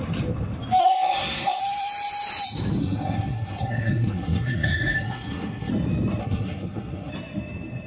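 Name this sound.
steam locomotive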